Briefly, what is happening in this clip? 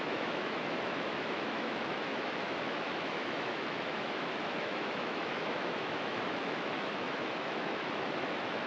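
Ocean surf washing on the beach as a steady, even hiss, with no single wave breaks standing out.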